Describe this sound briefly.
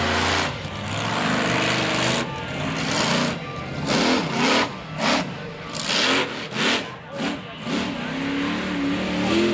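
Monster truck's engine running hard.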